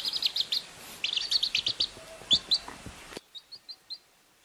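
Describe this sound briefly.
Baby chick peeping: short, high, downward-slurred cheeps in quick runs of several at a time, repeated all the way through. A faint steady hiss behind them cuts out and back in abruptly.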